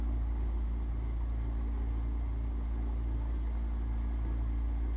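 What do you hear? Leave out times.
Sailing catamaran's engine running steadily under way.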